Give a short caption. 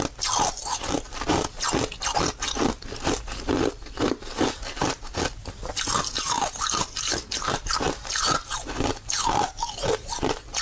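Thin, clear ice being bitten and chewed close to the microphone.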